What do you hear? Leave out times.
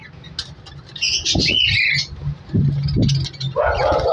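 Budgerigars chirping in an aviary cage.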